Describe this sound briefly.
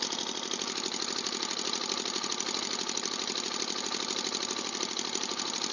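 Small diesel engine running steadily.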